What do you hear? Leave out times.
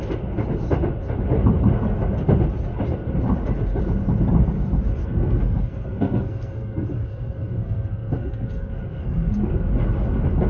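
Haruka airport express electric train running along the line: a steady low rumble that swells and eases, with short clicks from the wheels over the rails and a faint steady hum.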